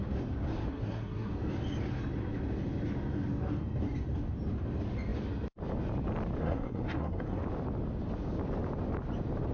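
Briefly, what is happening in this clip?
Steady, loud running noise of a moving freight train heard from aboard an intermodal well car: wheels on the rails and the car rattling along.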